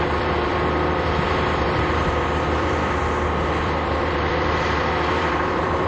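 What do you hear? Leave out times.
Daewoo DE12TIS six-cylinder turbo diesel of a Daewoo SL340LC-V excavator running steadily while the machine travels on its steel tracks, with track clatter.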